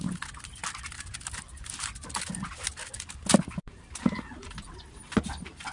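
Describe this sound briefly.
Scattered light clicks and knocks from small electric-motor parts and wires being handled on a table.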